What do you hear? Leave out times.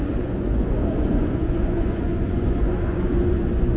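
Underground metro station ambience: a steady low rumble.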